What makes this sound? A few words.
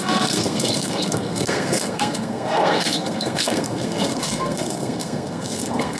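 rooster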